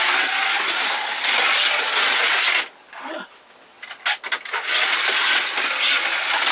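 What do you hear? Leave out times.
Slot cars running on a plastic track.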